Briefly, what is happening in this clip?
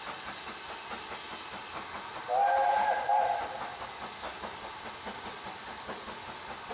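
Steam locomotives working, a steady rhythmic exhaust beat with hiss of steam.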